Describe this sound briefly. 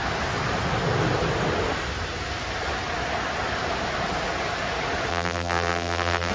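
Bhagsunag waterfall and its stream in spate after a cloudburst.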